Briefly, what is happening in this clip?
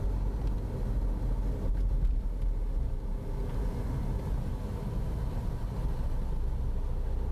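Mini hatchback driving at town speed: a steady low rumble of engine and road noise.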